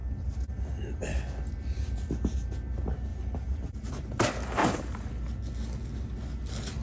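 A bag dropped onto snow-covered paving: two sharp thuds about half a second apart, over a steady low rumble.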